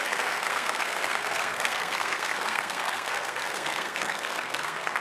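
Audience applauding steadily, clapping for a successfully completed shot.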